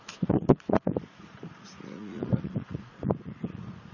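Indistinct talking, with a few sharp knocks in the first second.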